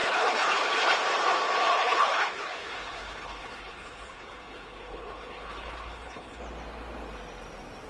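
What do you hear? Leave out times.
Boeing 757 jet airliner on final approach with its gear down, its engines giving a steady whine at several pitches that slowly fall over a rushing noise. The sound grows louder as the aircraft nears and passes.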